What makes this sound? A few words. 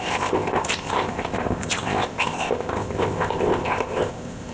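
chewing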